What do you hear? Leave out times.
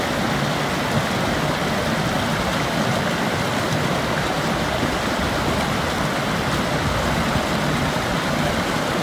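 A small woodland stream running over rocks, a steady even rushing of water.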